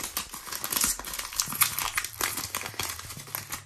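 Foil trading-card booster-pack wrapper crinkling and tearing as it is worked open by hand: a dense, continuous run of crackles. The foil is tough to rip.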